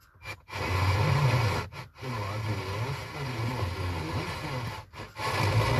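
Car FM radio tuning between stations: static hiss with faint, garbled station audio underneath. The radio mutes briefly a few times as the tuner steps through the frequencies, the signal too weak to carry a station name.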